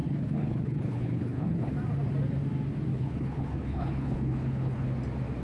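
Dongfeng S1115 single-cylinder diesel engine running steadily on its first test run.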